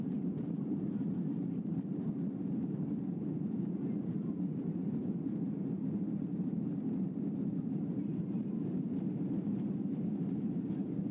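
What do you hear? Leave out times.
Steady low rumble of a Ryanair Boeing 737-800's jet engines and the air rushing past, heard from inside the cabin as the plane climbs after take-off.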